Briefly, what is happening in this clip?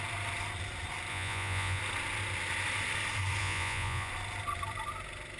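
Go-kart engine running at speed around a lap, its pitch rising on the straights and falling into the corners again and again.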